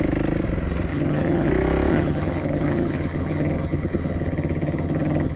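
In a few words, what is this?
motorcycle engine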